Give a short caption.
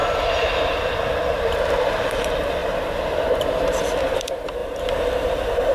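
A CP class 0450 (UDD 450) diesel multiple unit running at a distance, heard as a steady hum.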